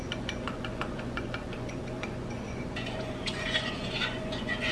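A small wire whisk clicking quickly against a ceramic bowl as egg yolks are beaten. About two and a half seconds in, a spoon stirs and scrapes inside a stainless steel saucepan of cooking frosting mixture.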